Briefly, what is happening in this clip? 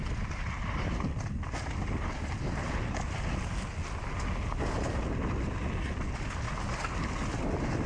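Wind rushing over the microphone of a mountain biker's camera, mixed with the steady rumble of tyres on a dirt trail and a few short rattling clicks from the bike.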